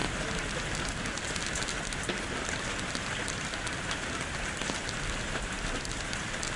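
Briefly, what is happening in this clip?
Steady heavy rain.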